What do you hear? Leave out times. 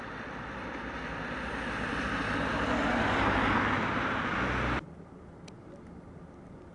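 A car approaching on a wet, slushy street.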